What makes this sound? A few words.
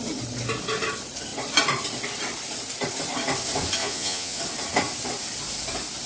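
frying onions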